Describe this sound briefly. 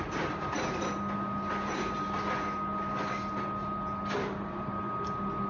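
Automatic rotary-blade cable stripping machine running as it strips the insulation off a thick power cable: a steady high whine over a low hum, broken by several sharp knocks.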